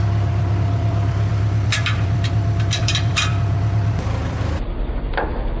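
Case backhoe's diesel engine idling with a steady low hum, with a few sharp metallic clanks from about two to three and a half seconds in as a strap is hooked onto the bucket.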